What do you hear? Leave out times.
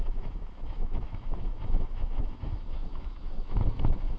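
Wind buffeting an action camera's microphone as a mountain bike rides along a rough dirt singletrack. Knocks and rattles come through from the bike jolting over the bumpy trail.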